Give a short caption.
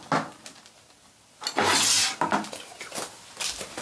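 Dishes and cutlery clattering as they are handled and set down.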